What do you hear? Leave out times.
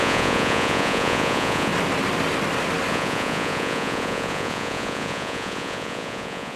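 Street-cleaning trucks running along a cobbled street: steady engine tones under a loud, even rushing noise.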